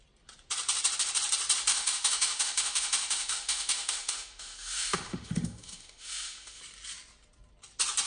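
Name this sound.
airsoft gun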